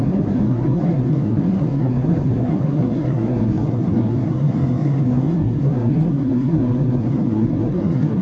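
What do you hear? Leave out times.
Steady, loud cabin drone inside a Boeing 737-800 in flight, heard from a window seat over the wing: the hum of its CFM56-7B turbofan engines blended with the rush of air along the fuselage.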